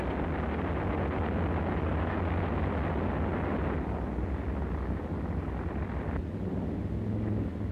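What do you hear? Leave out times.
Radial piston engines of Curtiss P-36 pursuit planes running, a dense, steady rumble with a low hum underneath.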